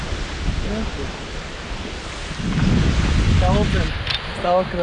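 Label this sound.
wind noise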